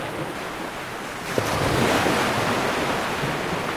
Gentle ocean waves fizzing bubbles 2
Calm waves crashing on a beach with the sound of fizzing bubbles as they break to an end. Recorded in Walton-on-the-Naze, Essex, UK. Recorded with a Zoom H5 MSH-6 stereo mic on a calm winter evening.
beach, bubbles, calm, Essex, fizzing, msh6, north-sea, ocean, ocean-ambient, ocean-waves, sea-bubbles, wave-bubbles, waves, winter